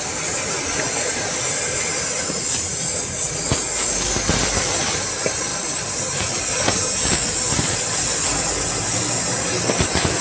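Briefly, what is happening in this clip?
Gas cutting torch hissing steadily as its flame cuts into the steel of a truck tipper-body mounting.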